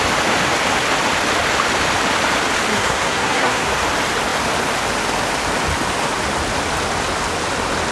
Shimen Rd., Tucheng Dist., New Taipei City - Stream
Stream, Traffic Sound, Water sound
Zoom H4n XY+Rode NT4